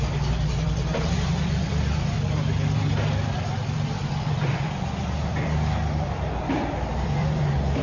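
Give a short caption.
Outdoor ambience of people talking in the background over a steady low rumble.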